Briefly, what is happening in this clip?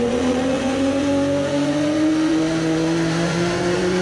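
Infiniti G37's 3.7-litre V6 with catless exhaust making a full-throttle chassis-dyno pull.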